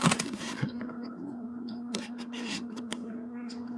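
Handling noise from hands moving right against the camera: a burst of rustling and crinkling in the first second, then a click and a few more short scrapes and clicks, over a steady low hum.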